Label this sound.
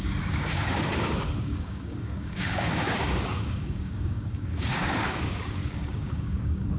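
waves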